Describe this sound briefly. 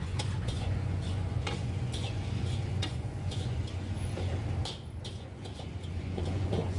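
Stir-frying in a wok: a metal spatula clanks and scrapes against the pan over sizzling, with many sharp clicks throughout and a steady low hum underneath.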